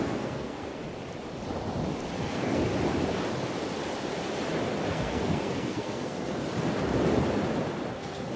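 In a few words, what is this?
wind and waves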